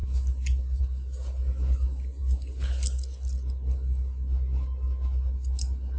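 Steady low hum of background noise with a few faint, short clicks about a half, two and a half and five and a half seconds in.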